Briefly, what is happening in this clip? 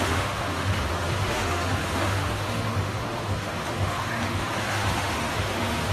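Small sea waves washing at the shore.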